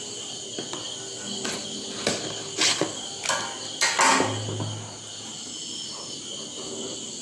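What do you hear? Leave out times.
Crickets chirring steadily in the background, while hands handle a cardboard phone box with scattered taps, rustles and knocks as its lid is lifted off.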